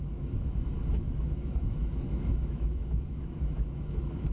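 Cabin noise of a Boeing 737-900 taxiing: a steady low rumble from its CFM56-7B engines at taxi power and the wheels rolling on the taxiway, heard from inside the cabin.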